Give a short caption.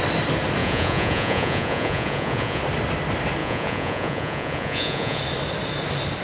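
Container freight train hauled and banked by JR Freight EF210 electric locomotives running past on an uphill grade.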